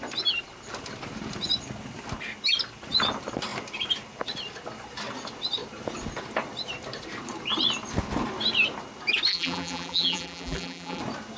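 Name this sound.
canary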